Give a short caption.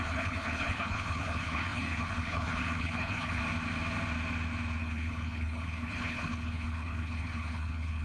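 Propeller aircraft engines running in close formation flight, a steady loud drone mixed with rushing wind over a wing-mounted microphone.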